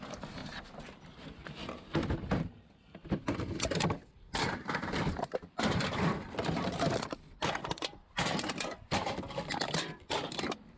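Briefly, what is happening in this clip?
Plastic drink bottles, metal cans and clear plastic clamshell containers clattering and crinkling as gloved hands rummage through a plastic recycling bin, in a dense run of sharp knocks and rustles.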